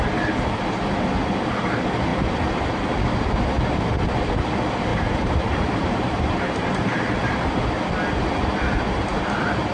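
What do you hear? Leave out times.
Steady low rumbling background noise, with no sudden events.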